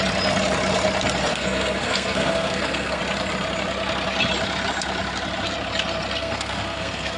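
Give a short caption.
Powertrac 439 Plus tractor's diesel engine running steadily under load, driving a rotavator whose blades churn soil and crop residue, with a broad rushing clatter and occasional sharp ticks over the engine hum.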